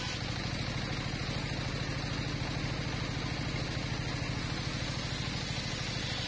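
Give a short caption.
Engine-driven mobile circular sawmill running with its blade spinning, the engine giving a steady, fast low throb under a constant hiss.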